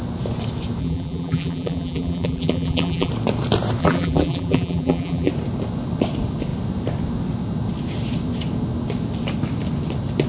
Footsteps Running buzzing light alley park calm night edlarez vsnr
calm night Running Footsteps with rubber shoes buzzing light alley at park edlarez vsnr
buzzing-light, Footsteps, rubber-shoes, light, night, buzzing, alley